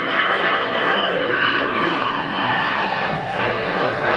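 Airbus A320-family airliner's twin jet engines at takeoff power as it climbs away past the listener: a loud, steady roar with a many-toned whine that slowly falls in pitch as it passes.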